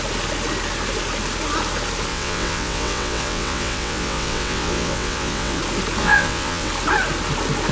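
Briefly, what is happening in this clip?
Steady rush of running water, like a stream or small waterfall.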